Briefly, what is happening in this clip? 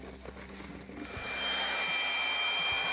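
Powdered cement adhesive pouring into a plastic bucket.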